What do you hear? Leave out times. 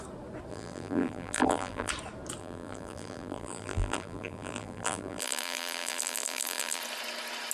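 Breakfast eating sounds: a spoon clinking and scraping in a glass cup of yogurt, a fork tapping on a ceramic plate, and chewing of crisp apple pieces, heard as scattered, irregular clicks and taps.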